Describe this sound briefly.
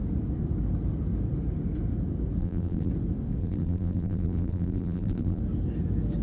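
Steady low rumble inside an airliner cabin during final approach: engine and airflow noise coming through the fuselage, holding even with no sudden changes.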